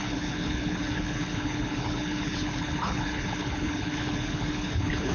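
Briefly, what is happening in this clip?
Steady hum and hiss of a pot of soup on a lit gas burner.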